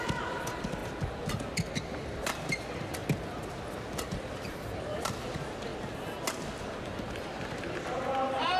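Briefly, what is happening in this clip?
Badminton rally.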